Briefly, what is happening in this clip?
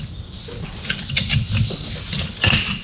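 Light metallic clicks and scrapes of a hand tool working the friction discs and steel plates out of a transmission clutch drum.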